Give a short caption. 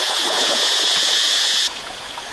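Shallow stream water trickling steadily, with faint scattered clicks and a few short high chirps.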